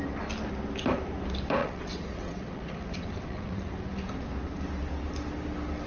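Fingers mixing rice with egg curry on a plate: soft wet squishes, with two sharp clicks about a second and a half and one and a half seconds in, over a low steady hum.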